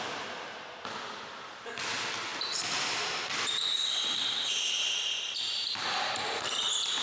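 Basketball dribbled on a hardwood gym floor in a large echoing hall, with sneakers squeaking sharply on the floor from about three seconds in as the players move.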